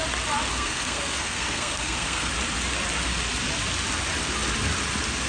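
Steady rain-like hiss of splashing water from a park fountain's jet falling into a pond, with a few faint chirps and distant voices over it.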